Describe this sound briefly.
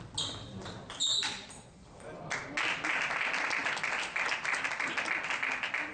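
Table tennis rally.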